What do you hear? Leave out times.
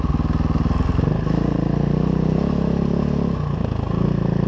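KTM 500 EXC enduro bike's single-cylinder four-stroke engine running under way, revs repeatedly dropping off and picking up again with the throttle.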